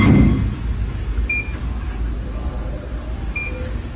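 A short loud thump at the start, then a faint steady hum with two brief high beeps about two seconds apart from a Fluke insulation resistance tester running a 1 kV insulation test.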